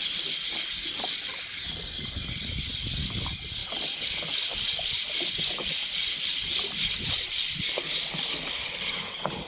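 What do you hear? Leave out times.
Jet ski engine running at trolling speed, a steady high whine over a low rumble, with water slapping the hull.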